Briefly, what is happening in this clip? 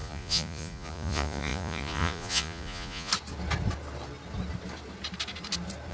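Irregular metallic clicks and clinks of a hand tool working the 8 mm bolts off a Yamaha NMAX 155's crankcase cover.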